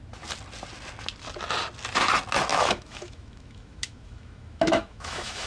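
A paper padded bubble mailer being slit with a knife blade and torn open, with crinkling and tearing of paper and bubble lining. There is a short loud knock just before five seconds in, then more rustling as the bubble-wrapped package is pulled out.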